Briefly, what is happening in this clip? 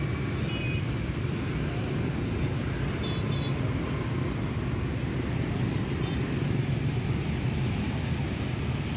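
Dense motor-scooter and car traffic running through an intersection: a steady engine and tyre drone.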